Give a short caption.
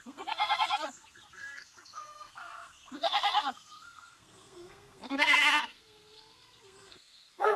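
A string of farm and domestic animal calls. A goat bleats several times.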